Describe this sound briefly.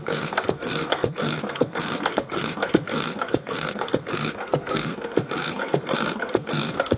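Old single-cylinder AKITU 2.5 hp kerosene stationary engine running steadily: an even rhythm of sharp firing strokes with mechanical clatter between them.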